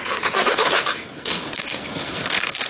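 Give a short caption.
Sand and grit poured from sacks into a steel wheelbarrow: repeated rushing pours and sack rustling, with many sharp clicks and knocks.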